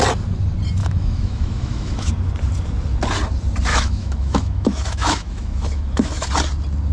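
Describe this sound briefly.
Bricklaying work: a steel trowel scraping mortar and clay bricks scraped and set into a mortar bed, a scatter of irregular scrapes and knocks over a steady low rumble.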